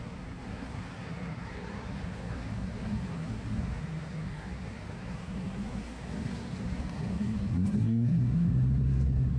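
Road traffic: cars driving along the street beside the pavement, a steady low rumble. About eight seconds in, a louder low hum with steady tones sets in.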